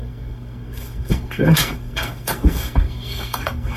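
A few light clicks and dull knocks from handling things on a workbench, mostly in the second half, over a steady low hum.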